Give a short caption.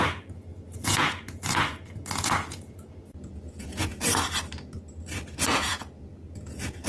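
Chef's knife chopping zucchini and carrot on a wooden cutting board.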